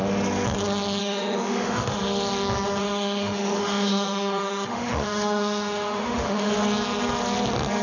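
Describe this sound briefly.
A pack of BTCC touring cars, turbocharged 2.0-litre four-cylinder engines, accelerating out of a hairpin one after another, each engine rising in pitch and dropping back at the upshifts as the cars pass in a continuous stream.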